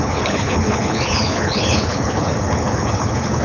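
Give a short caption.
A guinea pig chewing lettuce and red bell pepper, faint soft crunches, over a steady high-pitched hum with a few faint chirps.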